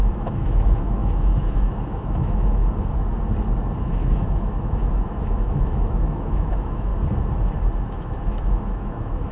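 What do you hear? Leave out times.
Road and engine noise of a moving car heard from inside its cabin.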